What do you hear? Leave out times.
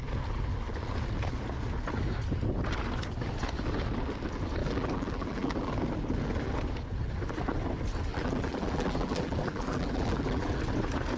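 Wind buffeting an action camera's microphone as a Nukeproof Mega mountain bike rolls down a rocky dirt trail, with tyre rumble and scattered clicks and rattles from stones and the bike.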